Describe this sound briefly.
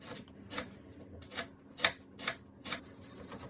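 Kitchen knife clicking and knocking on a plastic cutting board as a tomato is cut into wedges and a knob of ginger has its skin scraped off, with scratchy scraping stretches.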